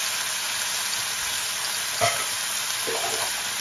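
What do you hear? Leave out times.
Beef chunks and sliced onion frying in oil in a stainless steel pan, a steady sizzle.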